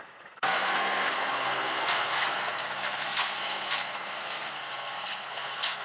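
Zetor tractor's diesel engine running steadily as it pulls a spike-tooth harrow across ploughed soil, mixed with the harrow's metal clanking and rattling over the clods. It is quieter at first and turns loud about half a second in.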